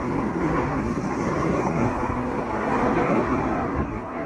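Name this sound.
wind noise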